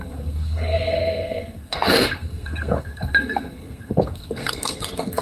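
A person drinking soda from a glass: quiet sips and swallows, a breath out about two seconds in, then small mouth clicks and lip smacks while tasting it.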